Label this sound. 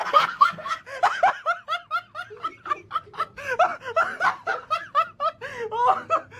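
laughter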